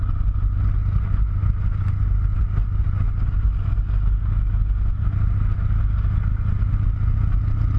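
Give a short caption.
Motorcycle engine running at a steady cruising speed, a constant low rumble with a steady higher hum above it and no change in pace.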